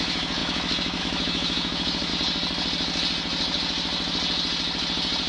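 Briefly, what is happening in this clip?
Single-cylinder stationary diesel engine running steadily, driving a table circular saw blade as it rips coconut wood into beams.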